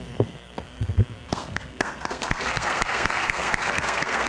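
Audience and panel applauding at the end of a speech. It starts sparse, with a few scattered claps, and fills in to steady applause about two seconds in.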